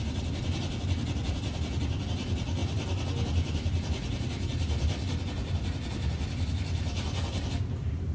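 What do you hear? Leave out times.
Graphite pencil scratching on drawing paper in continuous back-and-forth shading strokes.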